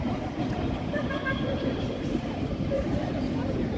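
City street ambience: steady traffic rumble with distant voices of people nearby.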